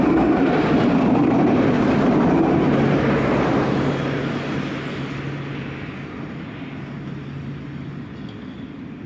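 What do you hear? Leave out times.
Electric trams running on street track.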